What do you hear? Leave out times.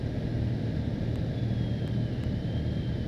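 A group of motorcycles idling while stopped: a steady low engine rumble.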